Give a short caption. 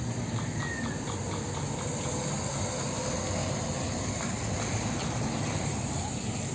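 Steady street traffic noise, a low rumble under a constant high-pitched buzz.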